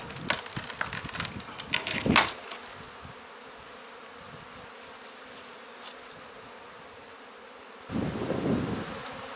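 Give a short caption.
Honeybees from a large, exposed colony buzzing steadily in the air around the opened wall. Several bunches of sharp knocks and wooden creaks come and go as boards are pried off the wall.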